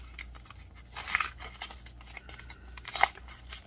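Foil wrapper of a Pokémon trading card booster pack crinkling and tearing as it is opened by hand, in two main bursts, about a second in and again about three seconds in.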